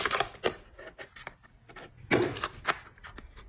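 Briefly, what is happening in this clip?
Hands handling paperboard product boxes and plastic skincare tubes: an irregular run of crisp clicks, taps and rustles as boxes are opened, turned over and set down.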